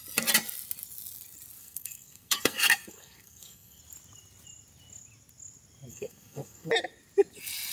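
Steel spatula and aluminium cookware clinking and scraping in a few separate sharp clanks. Near the end, beaten egg poured into a hot pan starts a steady sizzle.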